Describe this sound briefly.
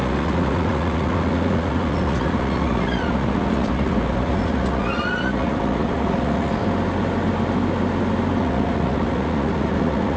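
Arriva Trains Wales Class 175 diesel multiple unit's engines running steadily beside the platform.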